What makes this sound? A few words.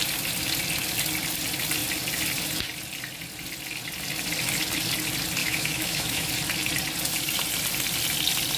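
frying food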